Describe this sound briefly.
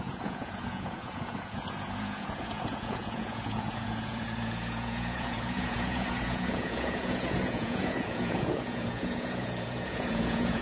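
Motorcycle engine running at a steady, low speed, with wind rushing over the microphone.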